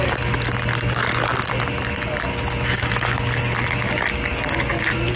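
Clear plastic packaging bag being torn open and crinkled by hand, with irregular crackles and small clicks. A steady low hum runs underneath.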